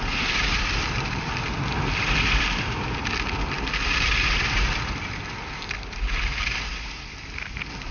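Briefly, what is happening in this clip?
Skis running down a groomed piste.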